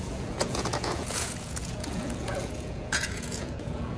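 Plastic food containers being handled: a few light clicks and rustles from a salad tub and a snap-shut utensil case, the sharpest click about three seconds in, over a steady low background hum.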